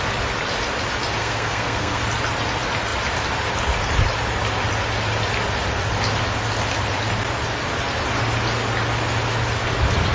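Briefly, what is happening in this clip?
Steady rain falling.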